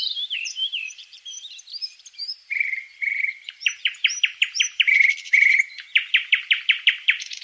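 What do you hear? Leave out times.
A songbird singing in long phrases of quick chirps, short sliding whistles and fast rattling trills, with brief pauses between phrases.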